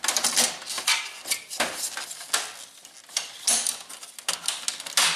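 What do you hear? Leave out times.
Hard plastic panels of a Brother laser printer being handled and snapped into place.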